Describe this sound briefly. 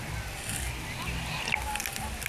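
Muffled sea-water sound of a waterproof action camera moving at and below the surface, with a low rumble and three sharp clicks of water against the case.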